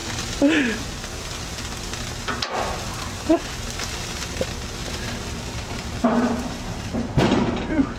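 Meat sizzling on a propane grill: a steady, even hiss, with brief voices over it.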